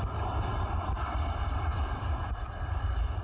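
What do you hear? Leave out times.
Boeing 737 MAX's CFM LEAP-1B turbofans at takeoff thrust during the takeoff roll: loud, steady jet engine noise with a high whine on top and a deep rumble underneath.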